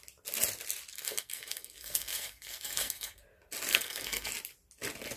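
Packaging rustling and crinkling in irregular bursts as items are handled, with a short pause near the end.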